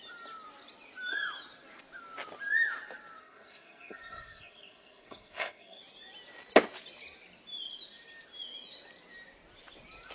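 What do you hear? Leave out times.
Birds chirping and singing, with many short, repeated sliding notes.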